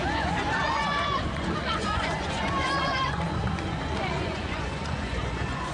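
Footsteps of a large pack of runners on asphalt, mixed with crowd chatter and scattered shouts, over a steady low hum.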